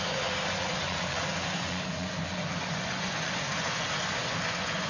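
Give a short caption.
Kubota 95 combine harvester running steadily: the diesel engine's drone over the constant rush of the cutting and threshing machinery.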